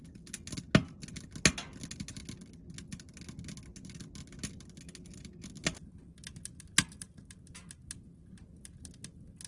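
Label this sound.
wood fire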